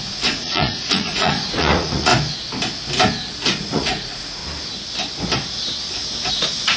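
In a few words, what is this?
engine hoist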